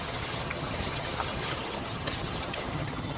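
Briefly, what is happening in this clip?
An insect trilling.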